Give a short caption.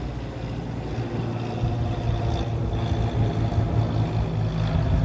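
Amakusa Airline ATR 42-600 twin-turboprop airliner flying overhead.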